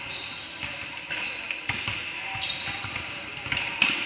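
Basketball game play: a ball bouncing on the court, with sharp thuds about a second apart, among short high-pitched squeaks of sneakers on the floor.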